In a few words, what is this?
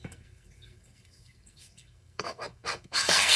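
rubbing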